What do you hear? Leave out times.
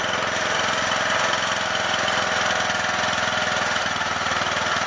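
Snapper LT11 riding lawn tractor's small gasoline engine running steadily at a constant speed.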